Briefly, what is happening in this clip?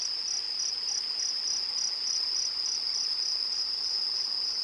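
Crickets chirping.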